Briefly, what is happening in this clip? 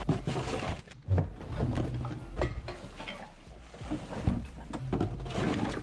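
A shovel scraping across the floor, scooping dry leaves and loose trash such as cans, paper and plastic, and tipping it into a plastic garbage can, with steady rustling and many clattering knocks.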